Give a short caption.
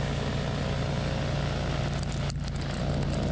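Honda HSS928 snowblower's single-cylinder engine running steadily under load while its auger and impeller chew through and throw heavy wet snow and slush.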